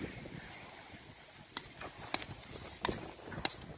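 Beach paddleball rally: a small ball struck back and forth with hard paddles, four sharp clacks with a short ring, about two-thirds of a second apart, starting a little under two seconds in. Low wind rumble on the microphone runs underneath.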